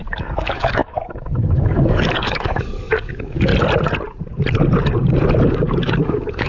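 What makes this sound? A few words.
water bubbles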